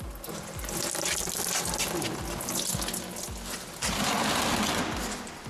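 Antifreeze draining in a thin stream from an Opel Astra G's radiator drain tap and splashing into a plastic drain pan, a steady trickling hiss. A louder noisy burst comes about three and a half seconds in.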